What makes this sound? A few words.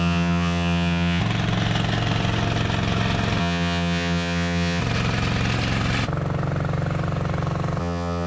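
engine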